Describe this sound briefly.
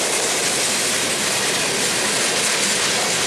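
Freight cars (tank cars, a centerbeam flatcar and boxcars) rolling past at a steady speed: a continuous rush of steel wheels on rail with clickety-clack over the rail joints.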